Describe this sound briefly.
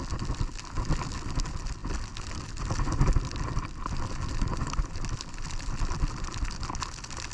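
Wind buffeting a helmet camera's microphone and skis running over snow on a downhill run.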